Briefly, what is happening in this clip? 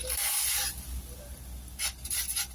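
Water boiling in a stainless steel pot with dough balls in it: faint, irregular small pops and ticks.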